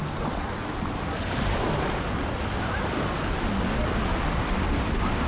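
Mediterranean surf washing onto a sandy beach, a steady hiss of small waves, with wind buffeting the microphone in low rumbles. Faint voices of beachgoers come through near the end.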